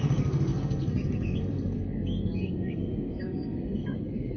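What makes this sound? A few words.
scooter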